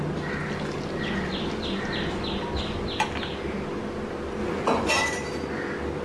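Hot soup being poured from a metal pot into a bowl, followed by a few sharp clinks of the vessels touching about five seconds in. A bird chirps quickly in the background.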